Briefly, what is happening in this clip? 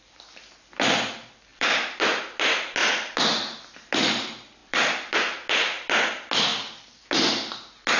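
Metal taps on tap shoes striking a wooden board floor in a rhythmic tap dance combination.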